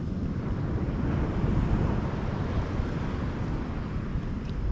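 Ocean surf washing steadily on a beach, with wind buffeting the microphone and making a low rumble.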